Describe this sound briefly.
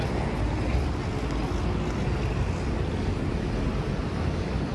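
Steady, loud low rumble of vehicles passing close by.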